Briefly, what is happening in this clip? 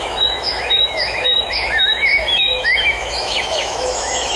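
Outdoor ambience of several birds chirping.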